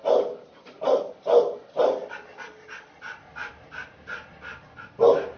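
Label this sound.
dog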